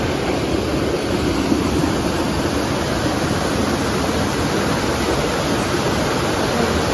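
Small waterfall pouring over rocks into a shallow stream: a steady rush of water.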